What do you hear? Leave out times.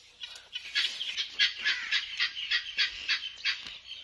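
Chickens and small birds calling.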